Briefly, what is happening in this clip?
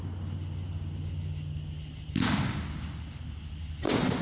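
A 49-shot firework cake firing.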